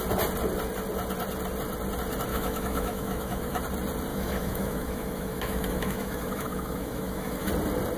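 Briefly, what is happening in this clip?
A steady low mechanical hum with a faint held tone, broken by a few soft clicks.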